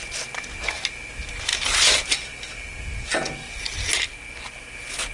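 Light clicks and knocks of steel pieces and hand tools being handled at a metal chop saw, scattered a second or so apart, with the sharpest click about four seconds in.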